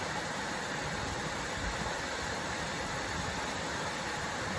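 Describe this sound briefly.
Heavy rain falling steadily in a dense, even hiss that neither builds nor eases.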